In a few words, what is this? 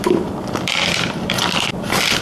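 nuts pouring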